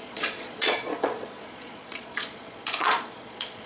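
Kitchen knife prying and scraping at the stuck lid of a seasoning shaker that won't open. It makes a series of short clicks and scrapes, loudest about a second in and again about three seconds in.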